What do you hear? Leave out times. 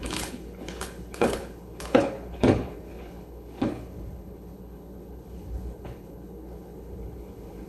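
A yellow plastic scoop knocking against a mixing bowl and a glass dish as a thick cream mixture is scooped out and spread.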